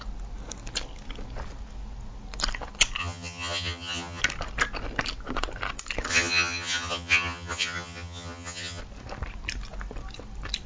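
Close-up eating sounds of spicy sea snails: sucking the meat from the shells and chewing, with sharp clicks and crackles as the shells knock against each other and the plate, busiest in the middle stretch.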